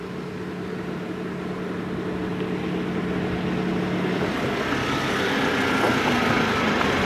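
A motor vehicle's engine, growing steadily louder as it approaches. A steady low hum underneath stops a little past halfway.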